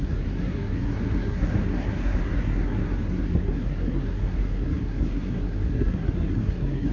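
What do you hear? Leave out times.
Steady low rumble of street traffic and idling vehicles.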